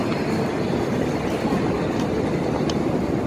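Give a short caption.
Steady noise of passing road traffic.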